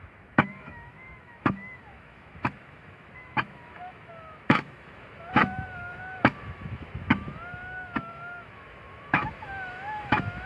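A long digging bar jabbed down into hard, stony dry soil at the bottom of a narrow hole, giving a sharp strike roughly once a second. A wavering, pitched sound comes and goes between the strikes.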